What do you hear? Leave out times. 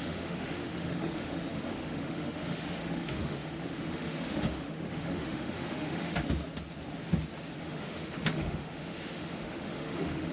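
Outboard motors of a center-console boat running underway at speed, with a steady rush of wind and water across the hull.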